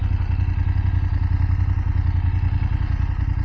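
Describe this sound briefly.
BMW F750GS's 853 cc parallel-twin engine running at a low, steady pace while riding, heard from on the bike.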